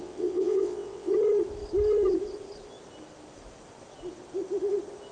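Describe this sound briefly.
Owls hooting over the steady rush of a shallow river running through rocks.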